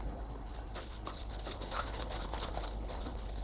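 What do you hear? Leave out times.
Scissors snipping open plastic packaging, with irregular clicks and crinkling of the plastic.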